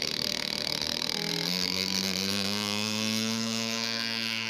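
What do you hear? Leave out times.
Super Tigre S3000 30cc two-stroke glow engine of a large-scale RC plane, swinging an 18x8 propeller, running loud and steady at high throttle.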